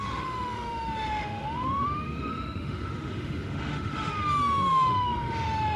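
Emergency vehicle siren wailing. Its pitch falls slowly for about two seconds, then sweeps quickly back up, and this happens twice. Underneath is a steady rumble of motorcycle engines and freeway traffic.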